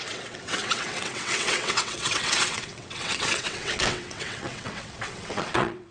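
Foil burger wrappers and paper fry cartons crinkling and rustling as they are handled and set out on a tray, with two knocks of items being put down, about four seconds in and just before six seconds, the second the loudest, with a brief ring.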